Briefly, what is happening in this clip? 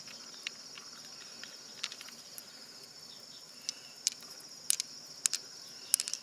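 Glossy pearls clicking against one another as they are plucked from an opened freshwater mussel and gathered in the hand.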